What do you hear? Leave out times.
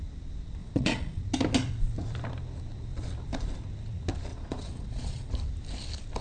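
Fingers squeezing and mixing sliced raw onion and dried red chilli flakes on a steel plate, with small clicks, crackles and scrapes on the metal.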